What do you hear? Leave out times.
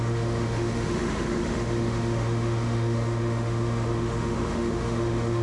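Hustler Trimstar 52-inch walk-behind mower's engine running steadily during mowing, a constant hum with only slight dips in its low note now and then.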